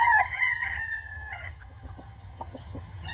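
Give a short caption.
Gamefowl roosters crowing, one after another.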